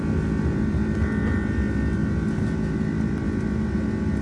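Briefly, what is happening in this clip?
Airbus A330-300's jet engines running steadily, heard from inside the passenger cabin as a loud, even drone with several steady tones.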